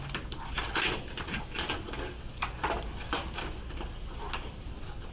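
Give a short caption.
Sleeved modular power-supply cables being pulled and pushed through the routing holes of a metal PC case: irregular rustling and scraping with light clicks and knocks.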